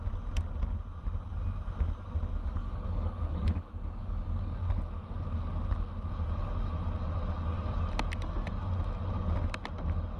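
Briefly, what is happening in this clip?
Steady wind rushing over the microphone of a camera riding along with a racing bicycle at speed, with scattered sharp clicks.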